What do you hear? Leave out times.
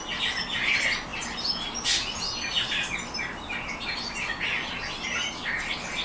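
Pet finch giving short chirping calls again and again, with sharp taps scattered through them as it pecks at a hard board.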